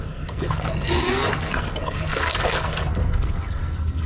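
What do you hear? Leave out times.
Splashing in creek water in irregular bursts as a hooked white bass is played to the bank, over a steady low rumble.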